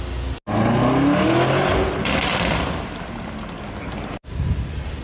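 Car engine accelerating, its note climbing for about a second and a half and then easing off to a lower, steadier run. The sound is broken by two short silent gaps.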